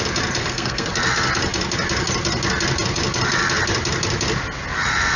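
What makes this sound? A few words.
electric outboard motor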